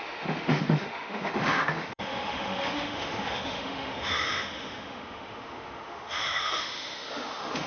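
Tram running on its rails, heard from inside the car. The audio breaks off abruptly about one and a half seconds in, then two high wheel squeals follow about two seconds apart, the second one longer.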